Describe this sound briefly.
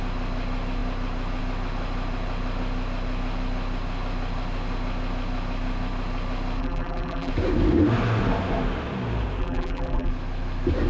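2018 Audi RS3's turbocharged 2.5-litre five-cylinder, fitted with an open-cone CTS 4-inch intake, idling steadily under the open bonnet.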